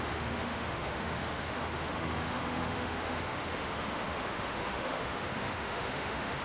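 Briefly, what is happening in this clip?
Steady rain falling on surfaces, an even hiss with scattered small drip ticks and a faint low hum underneath.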